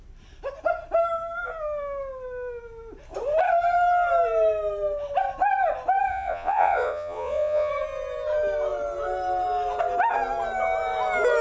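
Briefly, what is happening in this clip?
A group of people howling like wolves: long howls, mostly falling in pitch and overlapping. A few single howls come first.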